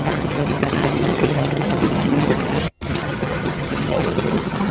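A steady low engine hum, with indistinct voices in the background.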